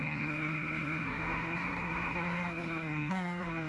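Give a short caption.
YCF 125cc four-stroke pit bike engine at race pace, heard on board.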